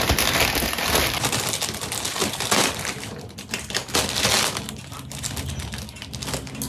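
Plastic courier bag and packaging crinkling and rustling as they are handled and cut open with scissors, with one sharp crackle about two and a half seconds in.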